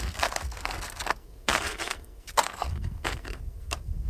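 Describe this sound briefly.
Tortilla chips rustling and crackling as a hand lifts them out of a plastic container and lays them in a plastic tub, a dense run of crisp clicks and crackles.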